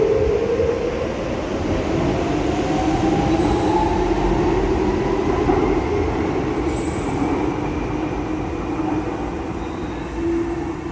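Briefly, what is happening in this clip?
Docklands Light Railway train pulling away from the platform. Its traction motors whine up in pitch as it accelerates over the rails, and the sound fades as it runs off down the line.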